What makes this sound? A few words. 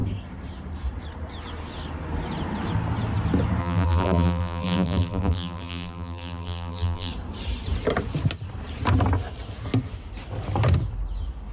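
hand tool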